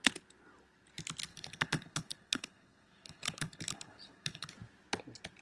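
Typing on a computer keyboard: quick runs of key clicks broken by short pauses, about a second in and again near the middle.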